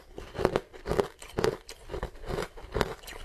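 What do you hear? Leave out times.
Close-up crunching and chewing of a crumbly green powder-coated sweet block.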